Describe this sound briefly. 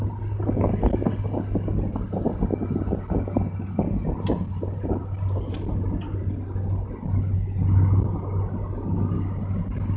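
Inside a car at motorway speed: a steady low rumble of engine and tyre road noise.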